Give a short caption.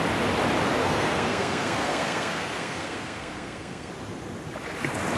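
Ocean surf washing in and drawing back: two slow swells of rushing water noise.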